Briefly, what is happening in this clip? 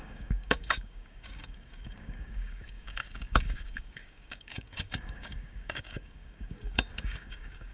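Steel pry bar knocking against the steel of a sunken warship's door and bulkhead underwater.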